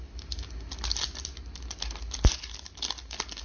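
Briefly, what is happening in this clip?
Foil wrapper of a Topps Holiday baseball card pack being torn open and crinkled by hand.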